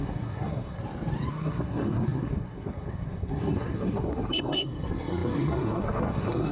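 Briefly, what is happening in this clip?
Motorcycle riding along a rough road, engine running under steady road and wind noise.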